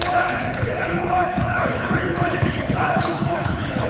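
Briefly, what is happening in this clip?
Live basketball play echoing in a gymnasium: a ball bouncing on the hardwood floor, sneakers squeaking, and players' and spectators' voices.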